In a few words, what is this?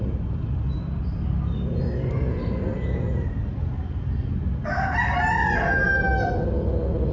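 rooster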